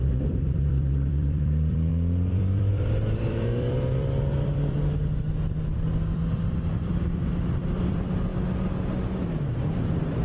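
Motorcycle engine under way. Its pitch drops as it slows, then climbs steadily for several seconds as the bike accelerates, then holds steady at cruise with a brief dip near the end.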